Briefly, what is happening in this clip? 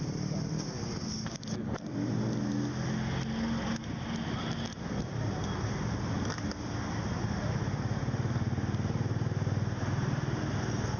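Street traffic: car and motorbike engines running close by in a steady low hum.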